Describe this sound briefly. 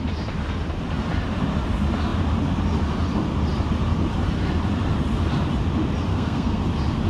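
Freight train of high-sided open wagons rolling past behind a Siemens Taurus electric locomotive: a steady rumble of wheels on the rails with a few faint knocks, growing louder.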